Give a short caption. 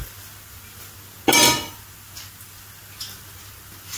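Stainless-steel pots knocking against the gas stove's burner grates as they are moved and set down: a few separate metal clatters.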